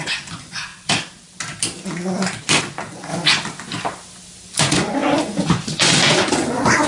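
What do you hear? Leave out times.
Pug puppy whining excitedly while wrestling a toy, with knocks and clicks of the toy and his claws on the hardwood floor.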